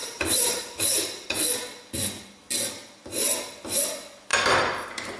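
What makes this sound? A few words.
file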